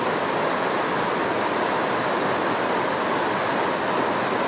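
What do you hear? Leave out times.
Waterfall and rapids on a rocky canyon creek: a loud, steady rush of falling and churning water.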